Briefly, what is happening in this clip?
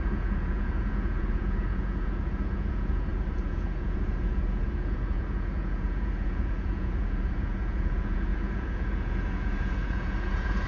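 Steady low rumble of storm wind with a faint steady hum.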